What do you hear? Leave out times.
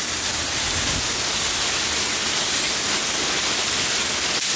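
Steady hiss of compressed air from a gravity-feed paint spray gun laying on flake-filled clear coat, mixed with the rushing air of a box fan.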